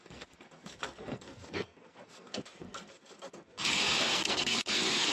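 Scattered knocks and rubbing as the wall-mounted unit is handled, then, about three and a half seconds in, a power drill boring loudly through a wooden floor, with a brief stop about a second after it starts.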